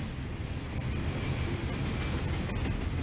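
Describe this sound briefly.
Freight train's gondola cars rolling past close by: a steady heavy rumble of steel wheels on rail with scattered clicks at the rail joints.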